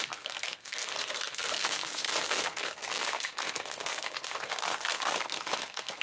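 Crinkly plastic snack packaging rustling and crackling as a bag of rolled wafers is handled and opened by hand, with louder crackles about halfway and again near the end.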